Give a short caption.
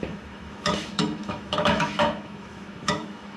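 Steel open-end wrench clinking and scraping on a tractor's fuel-line fittings as it is fitted and worked: an irregular string of short metallic clicks and knocks.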